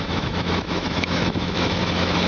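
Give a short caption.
Yamaha motorcycle engine running at cruising speed with a steady note, under a heavy rush of wind noise on the microphone while riding.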